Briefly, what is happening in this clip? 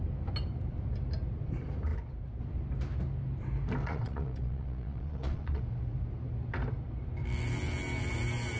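Avet 80 big-game reel cranked steadily by hand with its clicker off, its gears turning as braided line winds onto the spool, with scattered light clicks and creaks.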